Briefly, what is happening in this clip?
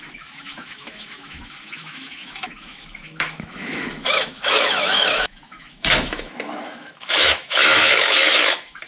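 Tools undoing bolts on the EGR cooler of a BMW M47 diesel engine.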